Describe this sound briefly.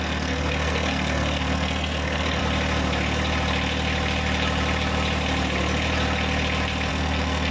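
John Deere 1025R compact tractor's three-cylinder diesel engine running steadily at idle, with no revving.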